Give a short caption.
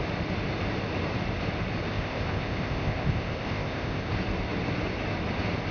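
Steady road and tyre noise heard inside a moving car's cabin as it drives over snow-covered streets.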